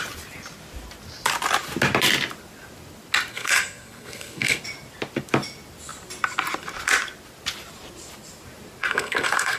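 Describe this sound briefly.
Hands handling small plastic parts and wires on an RC truck chassis: irregular sharp clicks, taps and brief rustles.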